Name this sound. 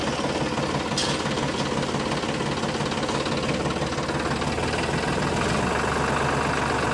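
tractor engine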